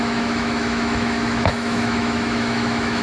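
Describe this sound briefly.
A steady low machine hum.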